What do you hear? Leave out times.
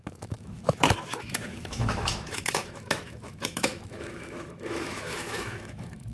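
Tech Deck fingerboard clacking and scraping on a hard counter: many sharp, irregular clicks and knocks, with scraping and rolling noise between them and a few duller thuds.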